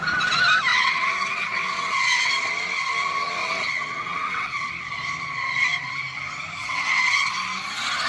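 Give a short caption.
Nissan S15 200SX drifting: its tyres squeal in long, steady stretches under the car's engine.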